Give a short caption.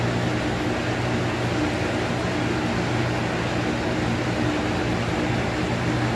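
A steady mechanical hum with several held low tones, like a fan or air conditioner running.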